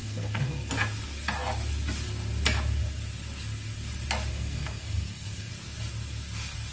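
Pork pieces sizzling in a frying pan as a metal spatula stirs them, scraping and clacking against the pan at irregular intervals. A steady low hum runs beneath.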